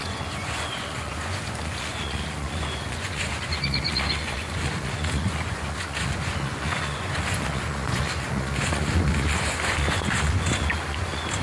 Snug Harbor
park, interior of tower